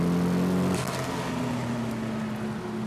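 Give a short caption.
Toyota Supra's turbocharged straight-six engine heard from inside the cabin at track speed, revving up through the gears with the pitch dropping at each shift.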